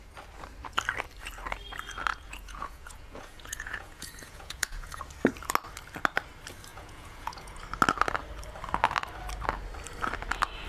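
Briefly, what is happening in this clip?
A small clay pot being bitten and chewed: a dense run of crisp, irregular crunches as pieces of dry, brittle clay break in the mouth.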